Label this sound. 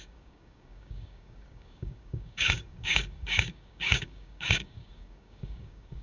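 airsoft gun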